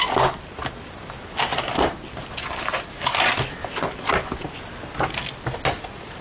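Paper pages and plastic dividers being handled and turned in a ring-bound planner: soft rustling broken by a few sharp clicks and taps.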